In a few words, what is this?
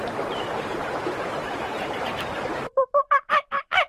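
flamingo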